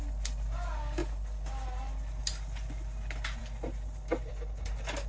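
Motorized display turntable slowly rotating a figure: a faint steady low hum with a few scattered light clicks.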